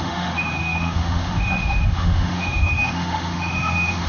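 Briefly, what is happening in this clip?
Diesel engine of a Cat 345 GC excavator running steadily under load as it digs and loads a dump truck.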